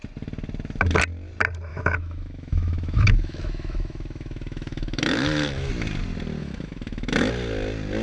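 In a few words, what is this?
dirt bike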